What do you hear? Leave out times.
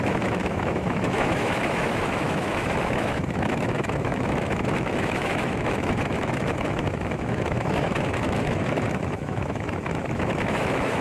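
Open-cockpit gyrocopter in flight: a steady rush of wind over the microphone mixed with the drone of the engine and propeller.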